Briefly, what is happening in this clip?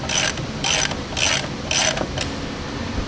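Socket ratchet clicking in repeated strokes as a three-jaw bearing puller's centre screw is turned on a tank differential shaft.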